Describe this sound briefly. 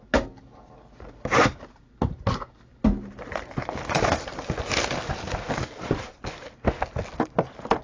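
Plastic wrap and cardboard card-box packaging being torn open and crinkled as a sealed Panini Phoenix football card box is unwrapped.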